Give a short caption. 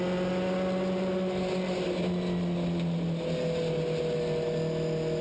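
Race car engine heard from inside the car's cockpit at racing speed.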